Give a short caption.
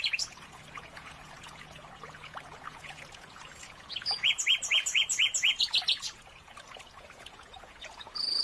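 Common nightingale singing.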